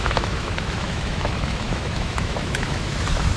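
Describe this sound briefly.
Steady rain, with scattered drops ticking sharply on nearby surfaces over a low rumble.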